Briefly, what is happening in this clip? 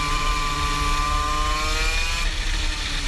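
TM KZ10B 125 cc two-stroke shifter kart engine at racing speed, heard on board. The revs climb through the gears and fall away sharply for the corners several times.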